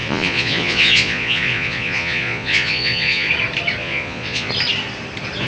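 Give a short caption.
Close rustling and rapid clicking of plastic light strings and star decorations being handled and hung, with a few short, high chirp-like sounds.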